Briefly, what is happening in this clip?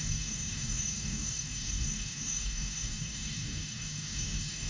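High-speed dental handpiece running with its water spray, a steady high-pitched whine over hiss, while cutting at the proximal area of a maxillary first molar's MOD amalgam preparation.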